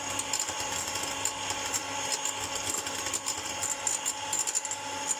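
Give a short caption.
Electric hand mixer whipping egg whites into meringue, its motor running steadily.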